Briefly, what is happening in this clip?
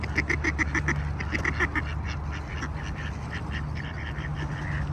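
Mallard ducks quacking.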